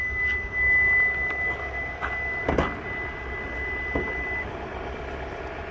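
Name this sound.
car door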